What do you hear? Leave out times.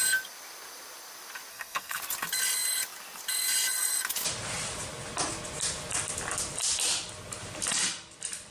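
Hard objects clicking and knocking: irregular clusters of short, sharp clacks.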